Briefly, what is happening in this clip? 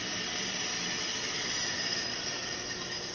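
Stainless steel food-industry band saw (Marel / AEW Delford) running with a steady hum, with a couple of knocks as onions are set on its table.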